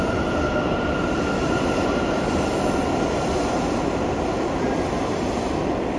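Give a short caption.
New York City subway train running through the station: a loud, steady rumble of wheels on rail.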